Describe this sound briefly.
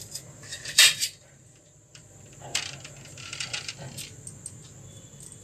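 Small knife clicking and clinking against a stainless steel plate as baby corn is cut into small pieces.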